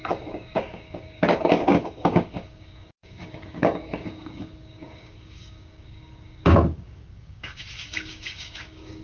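Rustling and clicking of small things being handled close to the microphone, with one thump about six seconds in, over a faint steady hum.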